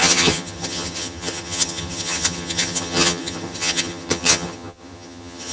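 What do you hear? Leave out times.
Paper towel rustling and crinkling in the hands as a folded packet of leaf cuttings is picked up and opened, with scattered light crackles.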